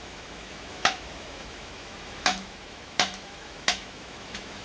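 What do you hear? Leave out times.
A series of about eight sharp knocks at uneven intervals, each leaving a brief low ring, over a steady hiss.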